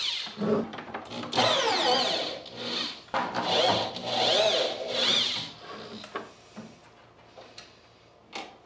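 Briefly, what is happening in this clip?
Corded electric drill backing screws out of a wooden cabinet door. It runs in four or five short bursts.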